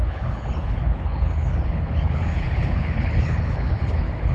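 Low, gusting wind rumble on the microphone, with faint bird calls in the background.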